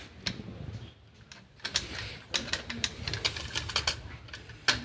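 Light plastic clicks and rattles as a toy fire truck's extendable plastic ladder is raised and pulled out by hand, in scattered little clusters, with the sharpest click near the end.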